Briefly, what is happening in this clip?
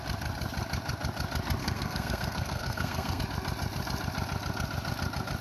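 Single-cylinder diesel engine of a Kubota RT155 two-wheel walking tractor running steadily with a fast, even chugging while it works through flooded paddy mud.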